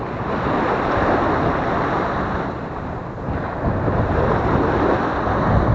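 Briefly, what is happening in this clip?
Small waves washing up onto a sandy beach.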